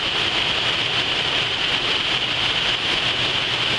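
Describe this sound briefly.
Mountain waterfall cascading over rock: loud, steady rushing of white water, with no change in strength.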